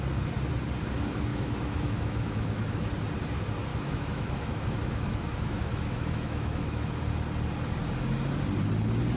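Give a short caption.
Honda X4's over-bored inline-four engine, with FCR carburettors and a titanium exhaust, running on a chassis dyno.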